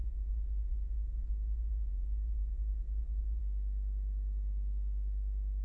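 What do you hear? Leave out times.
Steady low electrical hum at mains frequency with faint overtones, unchanging throughout.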